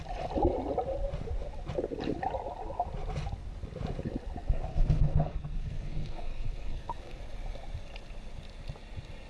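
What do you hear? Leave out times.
Underwater sound picked up by a GoPro camera while snorkeling.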